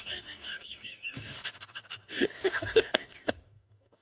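Two men laughing hard: a high, breathy, wavering laugh in the first second, then several bursts of laughter that die away shortly before the end.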